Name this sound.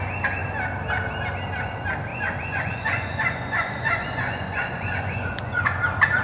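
turkey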